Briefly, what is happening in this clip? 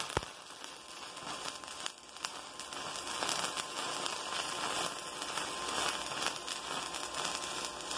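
Stick (shielded metal arc) welding: after a couple of sharp clicks as the arc is struck.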